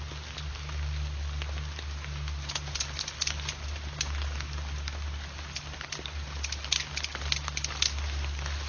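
Ratchet strap being worked at a tree to hang a hammock, giving irregular sharp clicks in two bursts from about a third of the way in to near the end, over a steady low hum.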